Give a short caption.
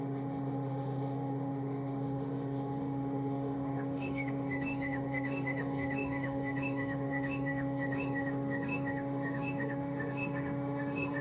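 EMD WDP4D diesel locomotive's two-stroke V16 engine running under power, a steady drone that slowly rises in pitch and grows louder as the locomotive approaches.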